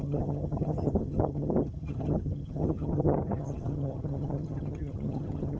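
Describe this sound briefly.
Wind buffeting the microphone on a small open fishing boat on a lake.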